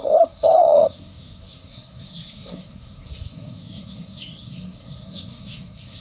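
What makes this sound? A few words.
dove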